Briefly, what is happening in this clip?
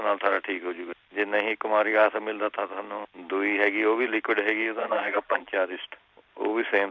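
Speech only: a voice talking steadily in Punjabi, the sound thin and narrow like a radio or telephone line.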